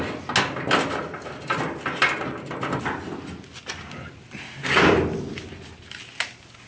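Light metal clicks and knocks of tailgate hinge hardware being handled against the Bronco's bare steel body, with one louder knock about four and a half seconds in.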